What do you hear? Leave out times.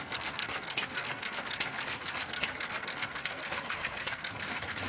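Antique single-cylinder stationary engine with twin flywheels running.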